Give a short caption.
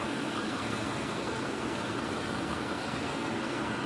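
Fully automatic birthday-candle-making machine running steadily, with a fast, even rhythm from its moving mechanism.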